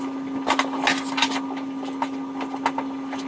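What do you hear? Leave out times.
Wooden rolling pin and knife knocking and tapping on a kitchen counter as vareniki dough is rolled out and cut: a few sharp knocks.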